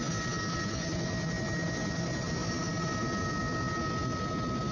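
Helicopter engine and rotor noise heard from inside the cabin: a loud, steady rumble with a steady high-pitched whine over it.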